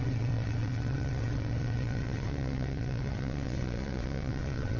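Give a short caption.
ATV engine running steadily while the four-wheeler is ridden along the trail.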